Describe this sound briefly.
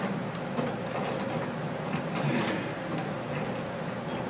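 Light clicks and rattles of metal parts being handled.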